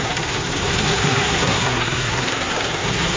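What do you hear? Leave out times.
John Deere tractor's diesel engine running as the tractor works through wet paddy-field mud.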